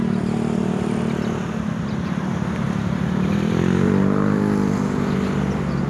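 Approaching electric commuter train with a loud, steady mechanical whine. Its pitch slides up and then back down about halfway through.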